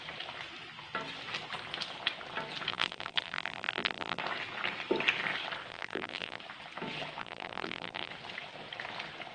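Wooden spatula stirring stingray curry in a metal wok, with irregular scrapes and knocks against the pan over the simmering, bubbling sauce; one louder knock about halfway through.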